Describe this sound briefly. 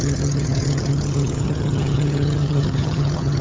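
Large piston aero engine of a WW2 warbird running steadily at low power.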